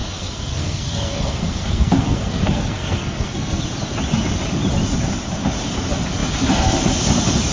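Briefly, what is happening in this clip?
Narrow-gauge steam train running, its wheels clattering on the rails with steam hissing.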